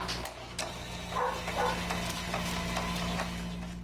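Steady low electrical hum under scattered light clicks and handling knocks from packing work.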